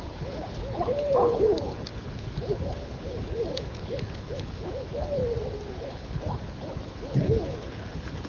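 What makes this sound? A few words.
animal calls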